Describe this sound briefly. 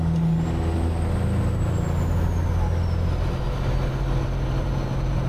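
Caterpillar diesel of a straight-piped Peterbilt heard from inside the cab, pulling the truck up through the gears. The engine note steps up and falls back at each shift, with brief dips as the throttle comes off. A turbo whistle climbs and falls with each gear.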